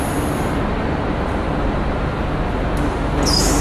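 Steady vehicle engine and road noise, with a short high hiss about three and a half seconds in.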